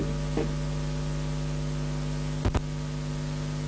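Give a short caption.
Steady electrical mains hum with a faint hiss from the audio gear.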